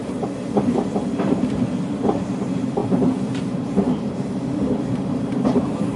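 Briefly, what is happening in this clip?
Cabin noise of a KTX train running at speed: a steady low rumble with irregular clicks and knocks from the running gear on the track, heard from inside the passenger car.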